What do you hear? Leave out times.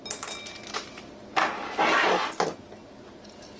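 Small metal hand tools and parts clinking as they are set down on a wooden desk, a few sharp clicks with brief metallic ringing.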